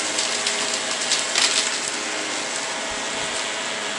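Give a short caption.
Shark Powered Lift-Away vacuum running steadily with a constant motor whine, getting louder with hiss and clatter in several spells as it sucks up a pile of mixed floor debris.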